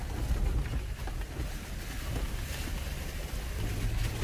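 A 4x4's engine running at low trail speed, heard from inside the cab as a steady low rumble, with a faint hiss over it.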